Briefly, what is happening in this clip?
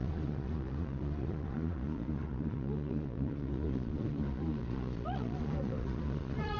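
Fairground dragon train ride running along its track, a continuous loud low rumble and rattle of the cars.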